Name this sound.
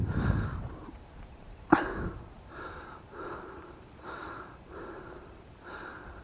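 dog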